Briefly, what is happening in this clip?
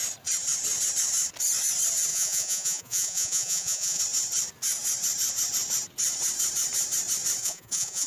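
Steady high-pitched chirring, pulsing rapidly, typical of insects in grassland.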